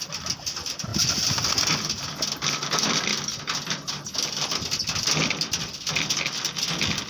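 Domestic pigeons feeding on grain on a hard drum top: many quick pecking taps, with cooing underneath.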